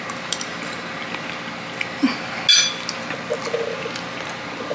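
Metal spoon and fork clinking on a plate during eating: one sharp ringing clink a little after the middle, with a few faint taps and clicks around it.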